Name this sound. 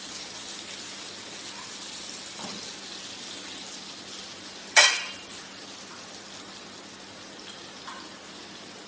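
frying pan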